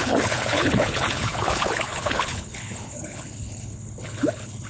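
Splashing and sloshing of people wading and working with their hands in shallow muddy water, busiest in the first two seconds and then tailing off. A short rising call comes near the end.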